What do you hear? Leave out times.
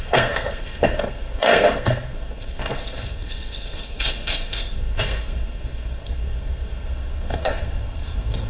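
Carving knife paring small cuts in a basswood block: a run of short, faint slicing and scraping strokes.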